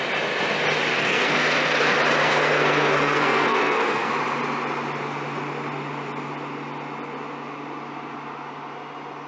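A passenger train of LHB coaches rolls past: the rush of wheels and coaches peaks about one and a half to two and a half seconds in, then fades as the train draws away. Under it runs the steady hum of the rear power car's diesel generator, which fades along with the train.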